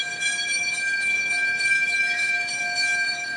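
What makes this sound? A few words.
bell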